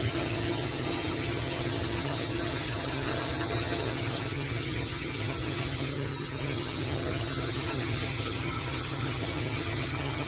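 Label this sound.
power tool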